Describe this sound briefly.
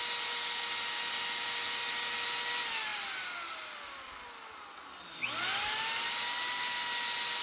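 Electric drill spinning a Mopar 318 oil pump drive shaft while steel wool is pressed against it to polish out scoring: a steady high motor whine.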